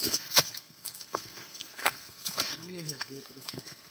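Footsteps on dry leaf litter and twigs: irregular crackles and snaps as people push through undergrowth. A brief low voice murmurs about three seconds in.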